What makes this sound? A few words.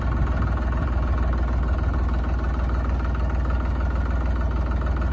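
tractor engine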